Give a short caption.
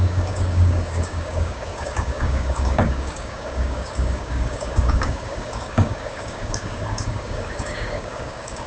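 Computer mouse clicks and keyboard key presses, short and scattered, as vertices are selected and faces filled in 3D software.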